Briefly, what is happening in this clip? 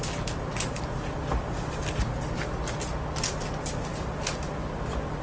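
Trading cards handled by a gloved hand: faint, scattered clicks and rustles of card stock as cards are picked up and slid off the tabletop.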